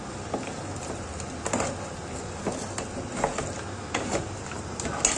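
Bavette in blue crab sauce simmering in the pan as the last of the added water cooks off, with a few faint scattered clicks.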